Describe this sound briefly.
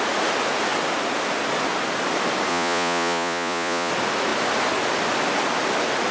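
The Aare river rushing through the gorge below, a steady, even rush of water.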